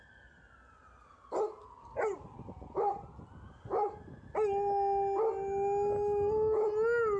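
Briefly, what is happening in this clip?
Alaskan Malamute howling.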